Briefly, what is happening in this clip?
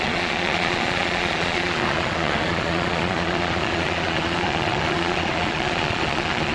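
Power tiller's single-cylinder diesel engine running steadily, driving a small rice mill while it mills rice.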